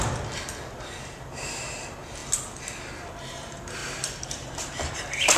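Jump rope doing double-unders on a hardwood gym floor: a few sharp, uneven slaps and landings over a low room hum.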